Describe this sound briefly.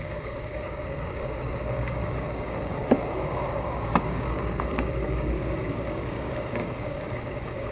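Handling noises and sparse plastic clicks from the Opel Corsa's injector wiring harness connectors being worked by hand, over a steady low rumble.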